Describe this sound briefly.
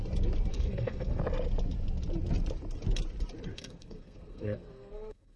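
Golf cart running.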